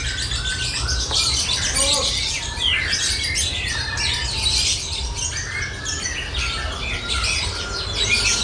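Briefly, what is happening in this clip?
Caged lovebirds singing: a loud, continuous, high-pitched chatter of rapid overlapping chirps and trills.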